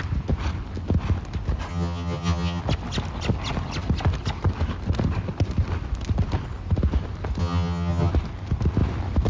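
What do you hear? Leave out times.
Hoofbeats of a horse cantering on sand arena footing: a steady run of dull thuds.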